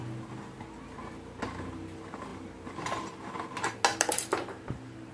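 Light metallic clicks of a T-handle Torx key working a small bolt loose, then a quick rattle of clinks about three and a half seconds in as the loosened bolt drops down inside the motorcycle's body panel, over a faint steady hum.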